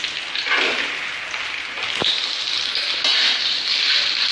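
Fried rice frying in a wok: a steady sizzle as cooked white rice goes in on top of the tempe and vegetables, with a sharp click a little over two seconds in and the sizzle growing louder from about three seconds in as the metal spatula works the pan.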